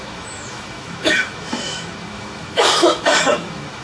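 A person coughing: one short cough, then a quick run of about four louder coughs about three seconds in.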